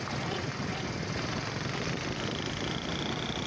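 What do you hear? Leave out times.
Wind buffeting the microphone, a steady rushing noise with no engine note.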